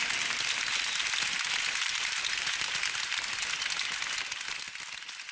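Applause from a crowd, many claps blending into a dense patter that dies away over the last two seconds or so.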